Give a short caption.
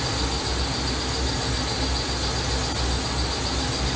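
Steady machine noise with a constant high whine over a low hum, running unchanged throughout.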